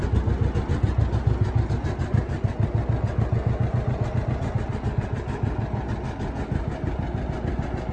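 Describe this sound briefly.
A 1952 John Deere 60's two-cylinder engine running steadily just after starting, with an even, rapid firing beat.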